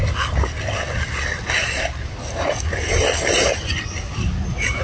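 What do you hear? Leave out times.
Outdoor ambience with a low steady rumble and scattered short rustles and scrapes, like movement in dry leaves.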